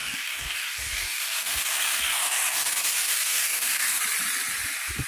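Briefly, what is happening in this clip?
A vehicle passing on a slushy, snow-covered street.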